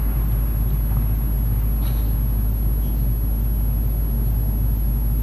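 Room tone: a steady low hum with a faint hiss and no distinct events.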